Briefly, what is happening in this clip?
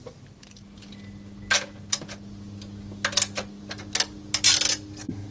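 Small metal clicks and clinks of a wrench working the 10 mm lock nuts off the flame arrestor cover of a marine V8 engine, in short irregular clusters.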